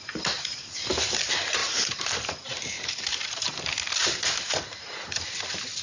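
Sheets of paper rustling and being handled at a desk, with scattered sharp clicks and light knocks; the loudest click comes about four seconds in.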